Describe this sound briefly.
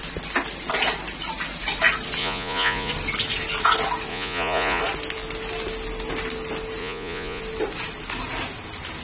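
Oil sizzling steadily in a frying pan around idli pieces tempered with mustard seeds, cumin and coriander.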